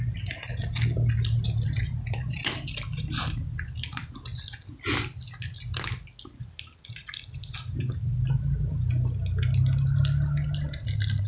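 Cats crunching dry kibble off a stone floor: many quick, crackly crunches, with a sharp click about two and a half seconds in and a low steady hum underneath.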